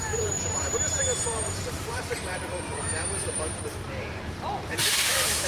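Low murmur of people talking, then near the end a sudden loud hiss lasting under a second.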